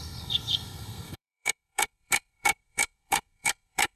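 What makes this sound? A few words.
clock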